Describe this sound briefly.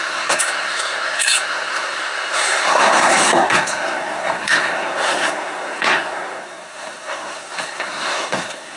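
Utility knife drawn through thick leather along a wooden straight-edge jig.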